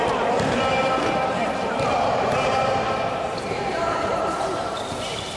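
Basketball game sounds: many overlapping voices of players and spectators chattering and shouting, with a basketball bouncing on the hard court.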